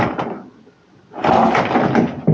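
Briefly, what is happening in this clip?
Water heater tank scraping and knocking against the wall and its mounting as it is pushed and shifted into place, in two spells with a brief silence between.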